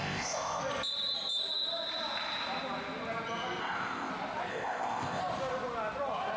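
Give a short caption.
Indoor handball match: players' shouts and calls echoing in a large sports hall, with the ball bouncing on the wooden court and short high squeals at a few points.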